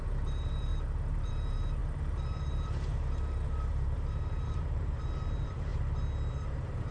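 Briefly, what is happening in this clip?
Heavy tow truck's reverse alarm beeping at an even pace while the truck backs up, over the steady low rumble of its diesel engine, heard from inside the cab.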